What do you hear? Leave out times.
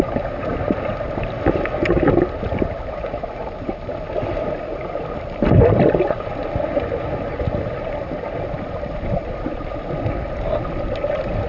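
Underwater ambience heard through a GoPro's waterproof housing.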